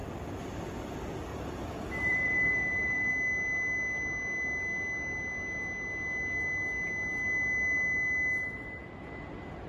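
A platform departure buzzer sounds one steady high tone for about seven seconds, starting about one and a half seconds in and cutting off suddenly, signalling the coupled E5/E6 shinkansen's departure. Beneath it runs the steady rushing hum of the train standing at the platform.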